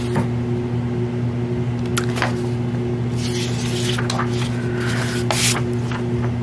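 A printed paper planner insert being picked up and handled: a few soft paper rustles and light taps, over a steady low electrical hum.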